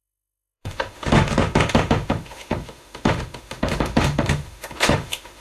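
A run of irregular knocks and thuds in clusters, starting about a second in after silence, like something being handled or set down on a hard surface.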